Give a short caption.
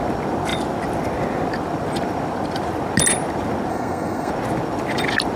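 Light clicks and taps of small brake master cylinder parts (steel piston, rubber seals, return spring) handled and fitted together by hand.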